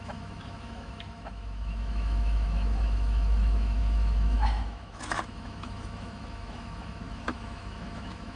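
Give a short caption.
Scattered clicks, knocks and scrapes of small objects being handled, over a faint steady hiss.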